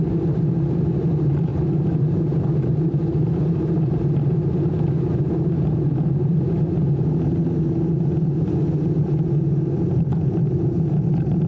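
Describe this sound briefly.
TOSEVEN DM01 mid-drive e-bike motor humming steadily while riding at an even pace, mixed with tyre and wind noise.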